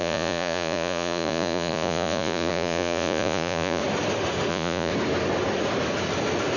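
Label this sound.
freight train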